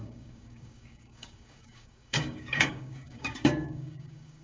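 A metal pan of roasted sunflower seeds clanking and scraping against the wire rack of a small electric countertop oven as it is pulled out. There are a few clanks about halfway through and more about a second later; the last leaves a low ring that fades.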